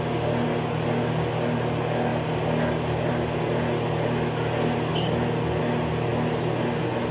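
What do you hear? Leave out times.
A steady low electrical hum, with a few faint light scrapes of a plastic spatula spreading batter in a nonstick frying pan.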